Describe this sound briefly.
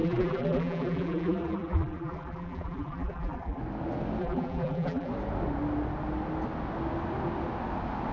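Cars passing on a city street.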